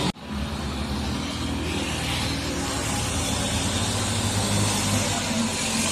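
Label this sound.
truck engine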